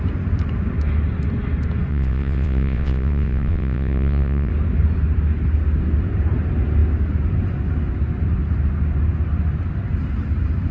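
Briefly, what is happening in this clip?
Steady low outdoor rumble with a faint hum that drifts slightly in pitch and a few scattered faint clicks.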